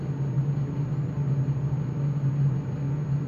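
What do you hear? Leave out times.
Teeth being brushed with a manual toothbrush.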